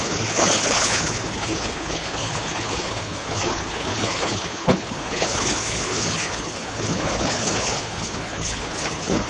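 Water rushing and splashing along the hull of a sailboat under way, over a steady low hum. A few short knocks stand out, the clearest about four and a half seconds in.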